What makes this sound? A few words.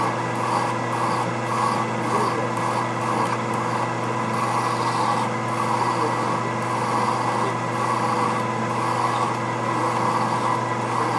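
hand file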